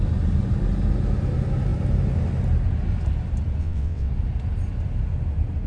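Steady low rumble inside a car's cabin as the car idles and creeps forward in slow traffic, with a few faint ticks about halfway through.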